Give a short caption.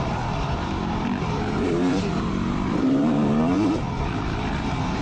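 Motorcycle engine running while riding, its pitch rising and falling over and over as the throttle is opened and closed.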